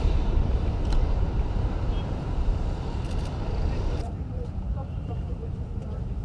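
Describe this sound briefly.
Outdoor ambient noise.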